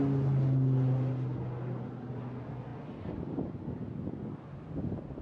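A low-flying firefighting floatplane passes overhead, its propeller engine drone dropping in pitch as it goes by. The drone then fades over the next few seconds into wind noise on the microphone.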